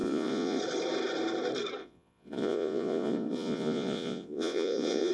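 Monster roars for a fictional manticore, mixed from lion and creature roar recordings. A long, rough roar starts abruptly, breaks off about one and a half seconds in, and is followed after a short pause by two more roars back to back.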